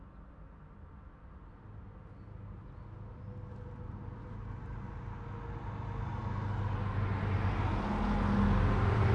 Best listening experience on headphones.
Emerging and decaying traffic sounds with laid back bird vocalisations.
Recording and monitoring gear: Zoom F4 Field Recorder, LOM MikroUsi Pro, Beyerdynamic DT 770 PRO/ DT 1990 PRO.
Thüringen, Deutschland, 23 July 2020